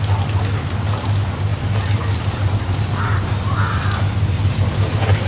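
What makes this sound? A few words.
bird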